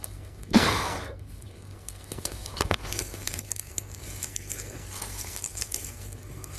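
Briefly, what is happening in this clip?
Rustling and crackling of leaves and twigs being handled at a wild bee nest.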